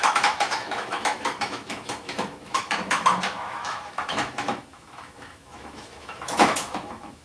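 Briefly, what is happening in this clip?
African grey parrot splashing and dabbling in a shallow water dish while playing with a toy turtle, in several separate spells of splashing with sharp clicks and knocks between them.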